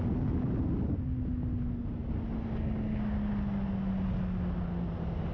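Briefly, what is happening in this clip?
Motorcycle engine running under way, its pitch rising and falling several times as it speeds up, changes gear and slows down, with steady wind rush on the microphone.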